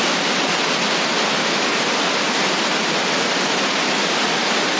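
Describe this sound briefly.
Steady white noise: an even, unchanging hiss with little bass and no rhythm or events.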